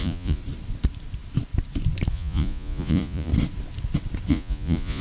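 A person chewing crunchy cookies-and-cream Pocky biscuit sticks close to a microphone: a run of small, irregular crunches.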